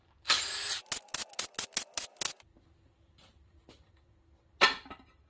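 A tool working on the bolts of an LS engine's front timing cover. About half a second in there is a short burst of noise, then a quick run of sharp clicks, and one more short burst near the end.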